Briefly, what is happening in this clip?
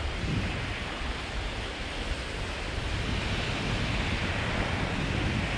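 Small waves breaking and washing up a sandy beach, a steady surf, with wind buffeting the microphone in a low rumble.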